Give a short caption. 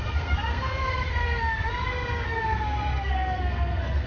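Police patrol car sirens.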